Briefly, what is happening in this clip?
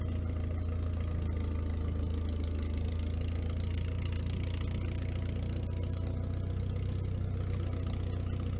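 International Harvester TD-6 crawler's diesel engine running steadily with a deep, even hum as the crawler travels along the trail.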